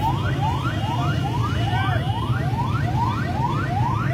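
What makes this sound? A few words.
siren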